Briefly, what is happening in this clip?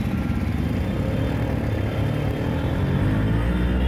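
Auto-rickshaw engine running steadily on the move through city traffic, with the rumble of passing scooters and motorcycles mixed in.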